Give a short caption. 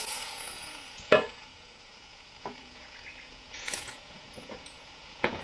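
Banana heart and fried fish cooking in a little water in a pan, sizzling steadily.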